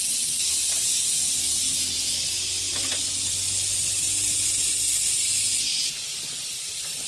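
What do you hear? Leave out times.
Cicada chorus.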